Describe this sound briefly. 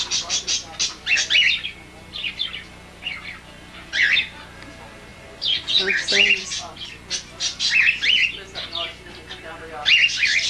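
Parakeets chirping and chattering in quick high-pitched bursts.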